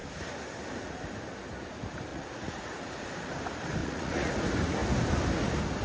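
Sea surf washing in, with wind buffeting the microphone; the wash swells louder about four seconds in and eases near the end.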